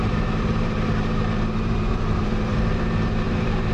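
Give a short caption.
Diesel engines of a road paver and the dump truck feeding it, running steadily at constant speed with an unchanging hum.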